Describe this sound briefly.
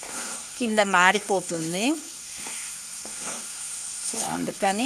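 A spatula stirring and scraping a moist coconut-and-sugar mixture around a non-stick kadai, with a faint sizzle as it cooks.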